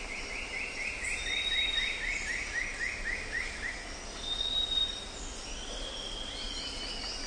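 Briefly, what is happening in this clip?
Forest ambience of several birds calling.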